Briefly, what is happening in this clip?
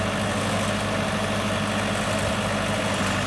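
Case 580C backhoe's four-cylinder diesel engine running steadily while the backhoe arm is worked, its note shifting slightly a couple of times.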